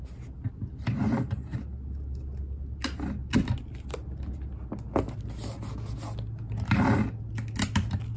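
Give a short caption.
Hands packing sticker orders into kraft-paper envelopes: paper sliding, rubbing and rustling, with sharp taps and tearing sounds.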